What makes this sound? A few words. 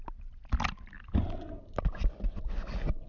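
water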